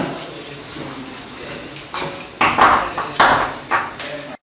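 Hard objects being handled at a work counter: a few sharp clinks and knocks with a short ring, the loudest in the second half. The sound cuts off suddenly near the end.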